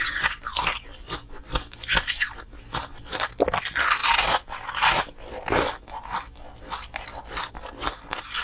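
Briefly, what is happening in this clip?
Coloured ice being bitten and chewed close to the microphone: dense, crackling crunches that go on throughout.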